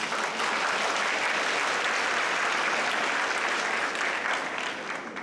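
Audience applauding, building quickly at the start and fading away near the end.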